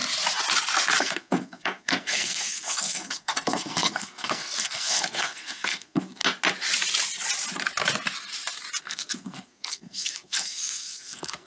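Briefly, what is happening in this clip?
Bone folder burnishing the score lines of heavy cardstock, with the card creased and folded along them: a long run of irregular papery scrapes and rubs with short pauses between strokes.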